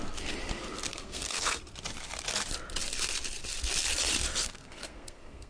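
Crinkly wrapping being torn open and rustled, a string of rough tearing and crackling sounds that are loudest from about three to four and a half seconds in and die down near the end.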